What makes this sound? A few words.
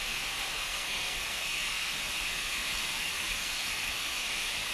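mister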